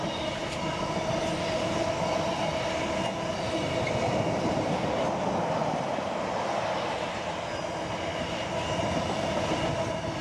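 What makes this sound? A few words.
freight train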